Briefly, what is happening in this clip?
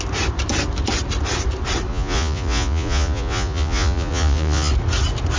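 Hand-held trigger sprayer wand spraying onto engine parts and bare car body metal: a hissing spray over a rapid ticking and a low hum.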